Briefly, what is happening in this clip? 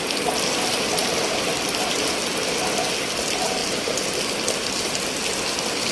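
Steady rain falling and pattering on a hard surface.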